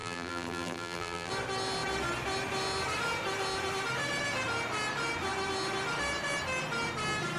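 Volvo eight-wheel concrete mixer truck driving through city traffic, its diesel engine running under a layer of steady pitched tones.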